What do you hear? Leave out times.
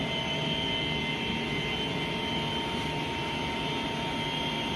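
Plastic recycling extruder line with a self-cleaning screen changer running: a steady machine hum carrying a constant high-pitched whine.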